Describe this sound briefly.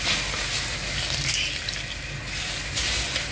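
Orange juice, water and orange-peel strips boiling hard in a pan, a steady bubbling sizzle with scattered pops, boiling down to drive off the added water.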